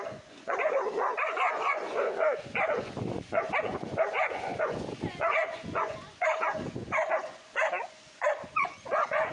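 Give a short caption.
Two dogs barking aggressively at each other face to face, a fast, nearly unbroken run of loud barks.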